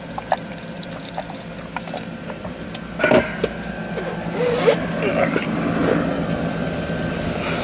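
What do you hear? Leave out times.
Small clicks and handling noises inside a parked car.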